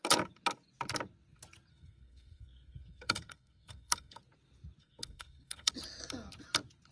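Sharp clicks and knocks on a wooden tabletop as a knife and hands work at dressing quail. There is a quick group about half a second in, single knocks near the middle, and a cluster of several more near the end.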